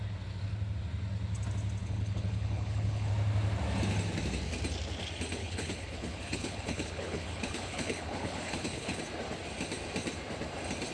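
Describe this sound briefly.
Level-crossing warning signal ringing in a steady pulsing pattern.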